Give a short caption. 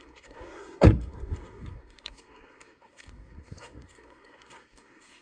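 Handling noise, rustling and footsteps of someone moving around a car, with a few sharp clicks and knocks from the car's doors and door handles.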